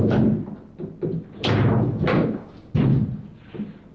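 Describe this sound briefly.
Table football in play: the ball and the rod-mounted figures knocking sharply at an uneven pace.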